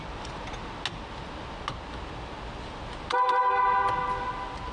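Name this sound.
car horn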